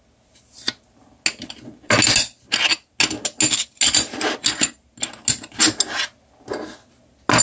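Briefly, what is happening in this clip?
Solid metal replica credit chips clinking and clacking against each other and the tabletop as they are handled, overlapped and set down in a row.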